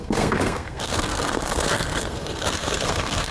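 Cardboard box holding a new replacement CV axle being opened, with packaging crinkling and tearing as the axle is unpacked. A few sharp clicks come first, then a denser stretch of rustling.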